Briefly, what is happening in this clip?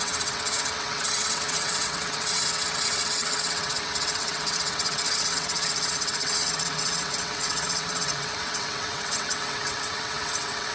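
Amada HA-250 horizontal metal-cutting band saw running with its blade in a metal workpiece: a steady hum under the hiss of the blade cutting.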